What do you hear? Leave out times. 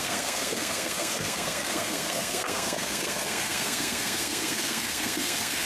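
Kitchen knife chopping a red onion on a wooden cutting board.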